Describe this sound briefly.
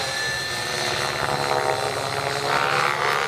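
Radio-controlled model helicopter flying aerobatics.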